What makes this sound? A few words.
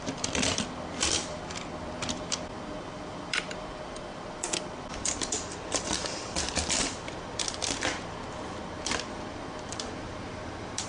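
paper bag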